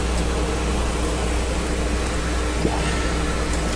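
Room tone: a steady hiss with a low electrical hum underneath and one faint tick about three seconds in.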